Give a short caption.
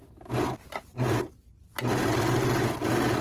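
Serger (overlocker) stitching a fabric seam in stops and starts.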